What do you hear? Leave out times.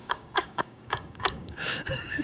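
Hard, breathless laughter.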